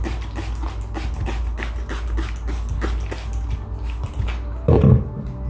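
Hand-held trigger spray bottle misting a houseplant's leaves in quick repeated squirts, about four a second, each a short hiss. A brief, louder sound comes about four and a half seconds in.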